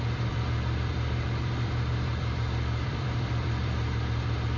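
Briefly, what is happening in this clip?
1974 Chevy truck V8 running on gasoline through a Quadrajet four-barrel carburetor, just fired up and running steadily.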